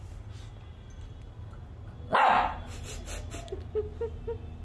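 Shih Tzu puppy gives one sharp bark about two and a half seconds in, then a few short, faint whimpers: a puppy pestering someone to play.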